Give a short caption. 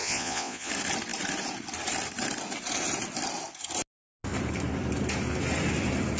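Rakes and shovels scraping through wet concrete, a busy, irregular scraping.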